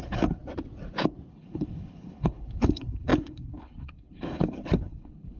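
Hammer blows driving the old front wheel bearing out of a zero-turn mower's wheel hub: a string of sharp metallic strikes at an uneven pace. The bearing is stubborn and does not come out easily.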